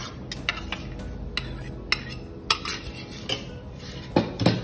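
Metal spoon clinking and scraping against a steel bowl while stirring neutral gel coloured yellow. Scattered sharp clicks, with two louder knocks near the end.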